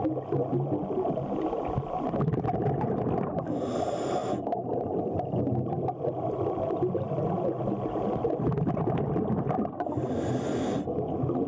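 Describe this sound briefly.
Underwater audio on a scuba dive.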